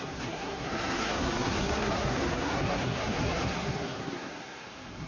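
Surf breaking and washing up a sandy beach, swelling about a second in and easing off near the end, with wind buffeting the microphone.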